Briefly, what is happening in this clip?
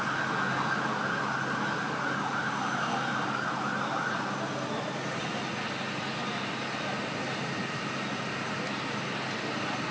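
Fire truck engine running steadily to drive its pump.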